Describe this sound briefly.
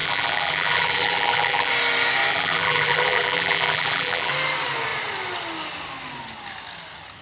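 Electric angle grinder running against the edge of a wooden door, its whine wavering in pitch as it is pressed into the wood.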